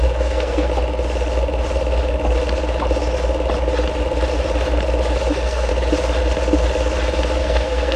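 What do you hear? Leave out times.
Steady hum and hiss with a few held tones and no separate events.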